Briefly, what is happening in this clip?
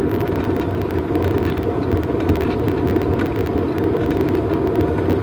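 Steady riding noise of a bicycle rolling along a paved path, tyres on asphalt and air rushing past the handlebar-mounted camera.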